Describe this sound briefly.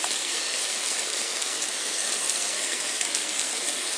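N gauge model trains running on the track: a steady whir and rattle of small wheels and motors.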